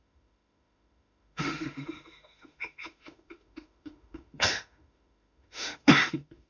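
A person's harsh, breathy throat sounds in short bursts, like coughs: a cluster about one and a half seconds in, a quick run of short ones, then several louder single bursts near the end.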